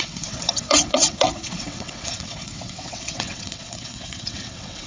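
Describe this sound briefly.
Camp cooking sounds.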